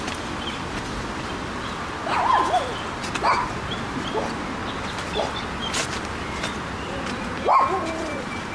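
Several short, scattered animal calls over a steady background hiss, the loudest near the end.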